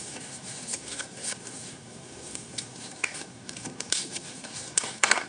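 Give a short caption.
Sheets of paper and cardstock being handled and leafed through: papery rustling and sliding.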